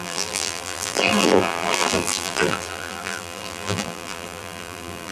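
Several knocks and clinks of metal gearbox parts being handled on the casing, the loudest about a second in, with a few lighter ones after.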